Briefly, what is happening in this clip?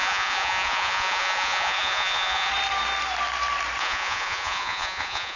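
Audience applauding.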